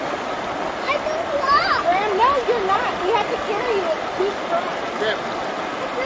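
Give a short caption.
Steady rush of a shallow river, the Pedernales, flowing over a rock ledge, with high voices calling out over it now and then.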